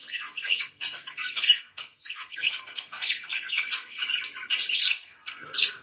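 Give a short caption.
Several budgerigars chattering and warbling together: a busy, continuous stream of quick chirps, squawks and clicks, pausing only briefly a few times.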